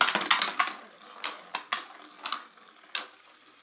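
Two Beyblade spinning tops, Xeno Xcalius and Victory Valtryek, clashing against each other and the sides of a plastic basin. It opens with a quick run of sharp clacks in the first second, then single clacks come at irregular gaps.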